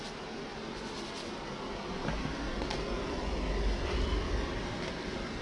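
Steady background noise and low rumble of a handheld camera being moved about, with a couple of light knocks about two and a half seconds in as a red plastic bowl is set down on a tiled floor.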